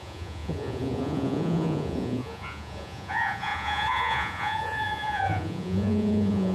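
Cats yowling during courtship: a low, drawn-out wavering yowl, then a much higher drawn-out call about three seconds in, then another long low yowl near the end.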